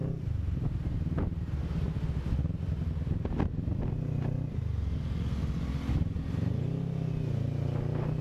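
CFMoto NK400 motorcycle's parallel-twin engine running at low speed in traffic, its pitch dipping and rising several times with the throttle. Three short sharp clicks are heard over it.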